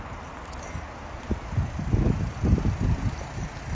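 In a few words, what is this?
microphone wind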